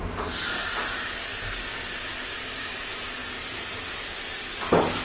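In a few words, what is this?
hiss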